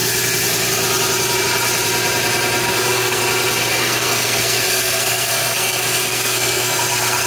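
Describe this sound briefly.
A quiet pause with a single knock.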